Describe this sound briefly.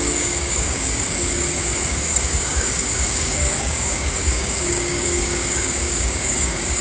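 A steady low rumble with a continuous thin, high-pitched whine above it and a few faint short low notes scattered through.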